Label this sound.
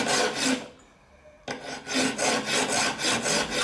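file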